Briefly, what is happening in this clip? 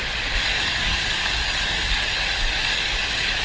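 Small mountain stream rushing over rocks: a steady, even hiss of running water.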